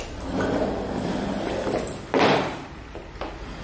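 Rustling and shuffling of a person settling into an upholstered armchair, with one sharp thump a little over two seconds in.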